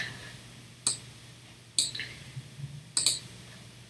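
Computer mouse clicking: four short, sharp clicks about a second apart.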